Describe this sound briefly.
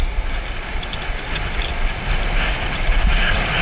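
Wheels of a downhill board rolling fast on asphalt, with wind rushing over the camera, in a steady hiss.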